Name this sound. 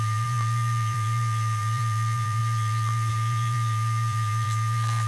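electrical hum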